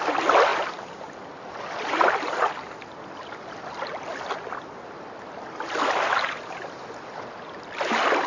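Rushing noise that swells and fades about every two seconds, with the loudest swell near the end.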